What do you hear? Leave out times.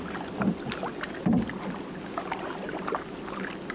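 Canoe being paddled: a wooden paddle dipping and pulling through calm water, with a few soft knocks against the canoe.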